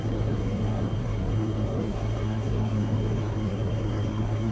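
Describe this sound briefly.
Biological safety cabinet's blower fan running steadily: an even airflow rush over a low hum, with faint high whining tones.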